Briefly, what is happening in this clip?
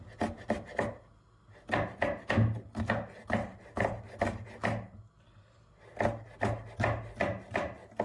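Chef's knife dicing a red bell pepper on a wooden cutting board.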